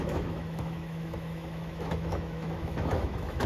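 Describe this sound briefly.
Curbtender rear-loader garbage truck working a recycling pickup.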